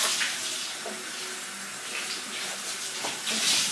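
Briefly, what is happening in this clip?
Steady hiss like running water.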